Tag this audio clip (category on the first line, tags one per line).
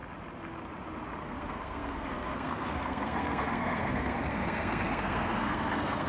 Soundscapes > Urban
car
traffic
vehicle